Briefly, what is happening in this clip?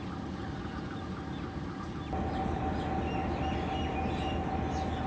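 Diesel locomotives idling.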